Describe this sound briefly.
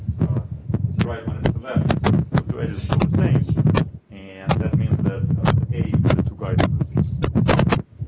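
A man's voice, muffled and hard to make out, with frequent sharp crackling clicks and a steady low hum over it.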